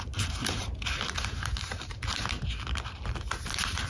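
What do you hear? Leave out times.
Origami paper rustling and crinkling under the fingers as flaps are folded, tucked and pressed flat, in irregular short crackles and scrapes.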